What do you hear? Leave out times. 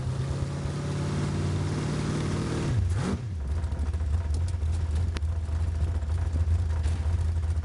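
Two-seat dragster's engine running at idle, heard from the cockpit.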